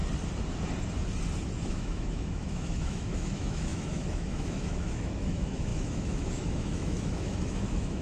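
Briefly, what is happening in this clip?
Freight train of covered hopper wagons rolling past at steady speed: a continuous loud rumble of steel wheels on rail, with faint repeated clacks over the rail joints.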